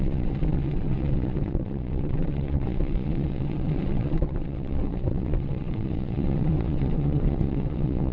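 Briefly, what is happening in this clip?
Wind buffeting the microphone over the steady rumble of a mountain bike riding along a dirt trail.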